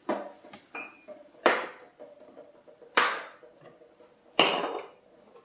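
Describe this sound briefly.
Glass bottles being lifted out of a kitchen cupboard one after another and set down on a hard surface: a long run of irregular clinks and knocks, some with a brief glassy ring.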